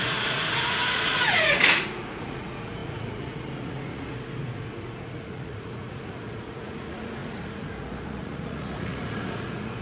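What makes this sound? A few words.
electric drill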